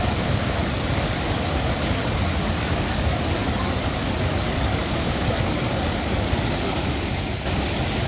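Dhuandhar Falls, the Narmada River plunging about 30 metres over rock: a steady, full roar of falling water, with a short dip about seven and a half seconds in.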